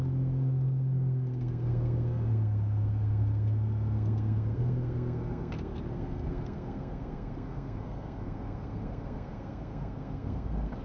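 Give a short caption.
Steady engine and road noise heard from inside a moving vehicle on a downhill road.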